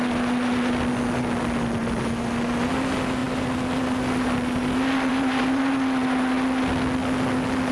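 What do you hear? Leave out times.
Quadcopter's electric motors and propellers buzzing steadily, heard from the camera mounted on the craft, over a rushing noise. The buzz rises briefly in pitch a few times as the throttle changes.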